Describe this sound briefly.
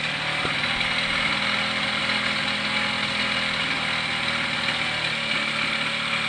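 1977 Batavus Intercycle moped's small two-stroke engine running steadily on its stand, a continuous buzzing drone, after being repaired.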